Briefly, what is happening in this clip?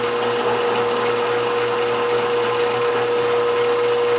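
Mini lathe running steadily, with a constant motor whine, while it takes the last parting cut off the top of an aluminum cone.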